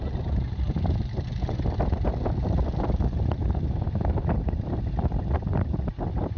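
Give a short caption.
Utility ATV engines running.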